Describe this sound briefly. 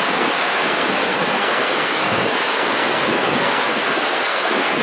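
Steady, even rushing of falling water in a gorge.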